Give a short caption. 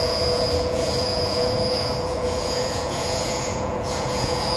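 Interior running noise of an MTR M-Train electric multiple unit moving through a tunnel.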